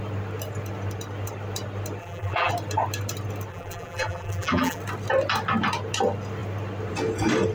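A few light knocks and clinks from an aluminium cooking pot being gripped by its handle and tilted on the stove, over a steady low hum.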